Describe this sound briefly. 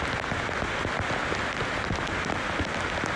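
Heavy rain falling among tree leaves.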